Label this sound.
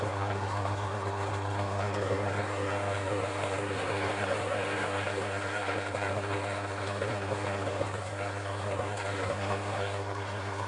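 lathe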